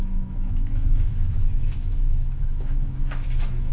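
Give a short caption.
Night chorus of crickets trilling steadily at a high pitch over a low steady rumble.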